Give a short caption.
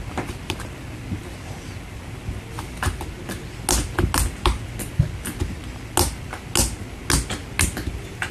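Freezer-chilled slime, still soft, being poked and squeezed by fingers, giving sharp clicks and pops from trapped air.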